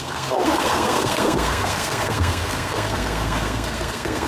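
Swimming-pool water splashing and sloshing around a swimmer in the water, with a short bit of voice about half a second in.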